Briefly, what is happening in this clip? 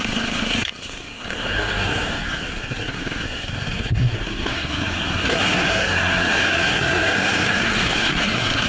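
Enduro dirt bike engine running and revving up and down under changing throttle on a rough trail. Several sharp knocks and a few brief drops in the sound break in along the way.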